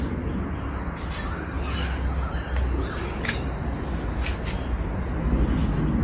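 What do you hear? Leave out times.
Open-air ambience: birds chirping now and then over a low steady rumble.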